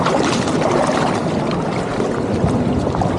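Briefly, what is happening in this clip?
Shallow, stony river flowing steadily, a constant rush of water with many small gurgles and splashes.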